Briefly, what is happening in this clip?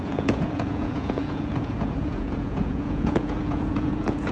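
Fireworks going off in quick succession: many sharp bangs and crackles over a dense, continuous rumble, with a steady low hum underneath.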